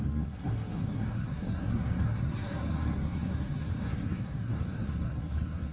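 Deep, continuous rumble of an ammunition depot blowing up and burning, with no separate sharp blasts.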